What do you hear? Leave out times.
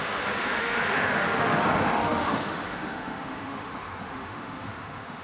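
Two road vehicles pass by in turn, each swelling to a rush of tyre and engine noise and fading away.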